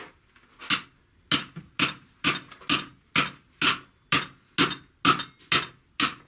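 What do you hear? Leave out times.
Blacksmith's hand hammer striking a chisel on the anvil.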